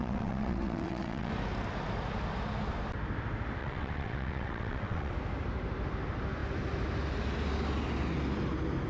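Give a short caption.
Road traffic passing: container semi-trailer trucks, a box truck and cars driving by, with a steady mix of engine drone and tyre noise. The sound changes abruptly a couple of times.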